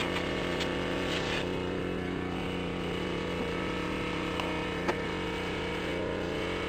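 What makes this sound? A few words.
motor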